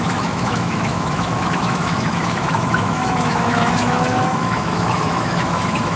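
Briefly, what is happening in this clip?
Clear stream babbling steadily, with water trickling and splashing off the paddles of a turning wooden water wheel.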